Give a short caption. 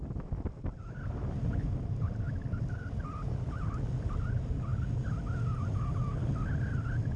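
Wind buffeting the microphone of an action camera on a moving road bike, a steady low rumble with tyre and road noise.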